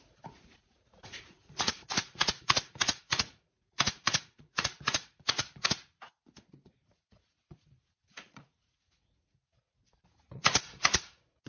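Pneumatic brad nailer firing brads into wooden boards: two rapid runs of sharp shots, several a second, then a shorter run of two or three near the end, with light knocks of wood being handled between.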